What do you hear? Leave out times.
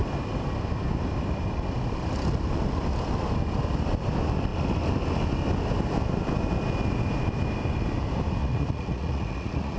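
Riding noise from the 1979 Yamaha XT 500's single-cylinder four-stroke engine at a steady cruise, mixed with wind rushing over the camera. The level stays even, with no gear changes or revving.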